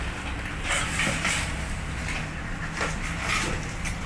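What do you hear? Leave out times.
Kittens' claws scratching and scrabbling on cardboard as they climb the sides of a box, in short scattered scrapes.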